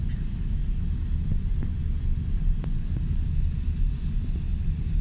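Jet airliner cabin noise beside the wing-mounted turbofan engine while taxiing onto the runway: a steady low rumble, with a faint click about two and a half seconds in.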